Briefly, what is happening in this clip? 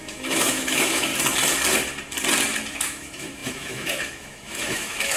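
Things being packed into an open suitcase: plastic snack bags crinkling and items knocking together in uneven bursts.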